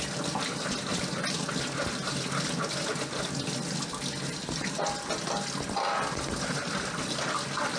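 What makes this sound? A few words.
water tap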